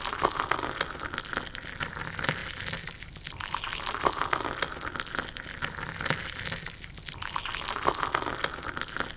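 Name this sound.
water pump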